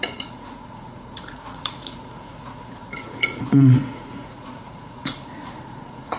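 A metal fork clicking and scraping against a dinner plate in a string of light, scattered clinks. About four seconds in there is one brief hummed voice sound.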